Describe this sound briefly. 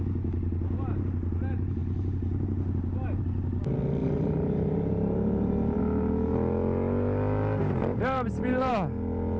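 Yamaha MT motorcycle engine idling.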